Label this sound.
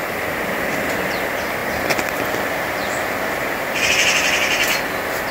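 bird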